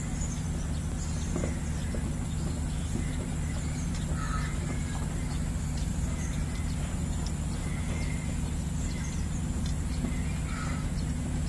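Outdoor ambience: a steady low rumble with a constant high insect drone, and a few faint short bird calls scattered through.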